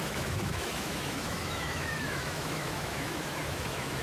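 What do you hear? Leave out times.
Water running over the rocks of a shallow rock-lined pool stream, a steady rushing hiss.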